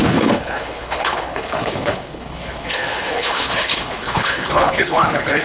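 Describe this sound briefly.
Indistinct voices talking on and off, with several sharp knocks and bangs scattered through.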